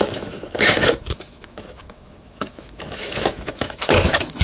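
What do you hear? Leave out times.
A Funko Pop box being opened by hand, its cardboard and plastic packaging handled. A few scattered taps and rustles come first.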